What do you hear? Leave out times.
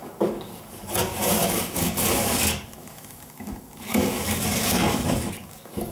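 Utility knife slicing down through the paper backing of a sheet of drywall (sheetrock), two long scraping strokes.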